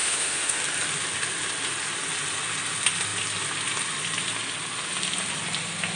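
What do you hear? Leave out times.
Rice and split lentils sizzling steadily as they fry in a steel wok.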